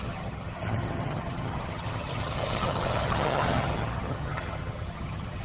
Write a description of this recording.
The beach here faces open sea. Bu the waves bring in all the leftovers the city of Istanbul couldn digest. The peaceful sound of a beach plastered with old floor tiles and irrecognizable plastic fragments of the worlds daily diet.